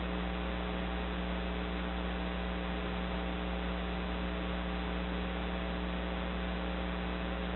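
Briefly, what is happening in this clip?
Steady electrical mains hum over a constant hiss.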